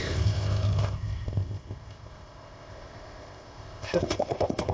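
Honda XR150L single-cylinder engine blipped once with the throttle, its pitch rising and falling back within about a second. About four seconds in, a rapid, even run of sharp pulses, about fourteen a second, lasts under two seconds.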